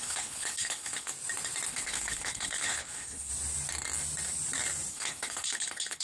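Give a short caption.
A few faint clicks.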